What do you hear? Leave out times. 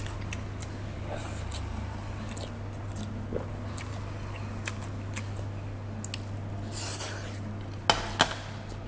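Chopsticks clicking and scraping on a ceramic plate while noodles are eaten, with three short bursts of slurping, over a steady low hum.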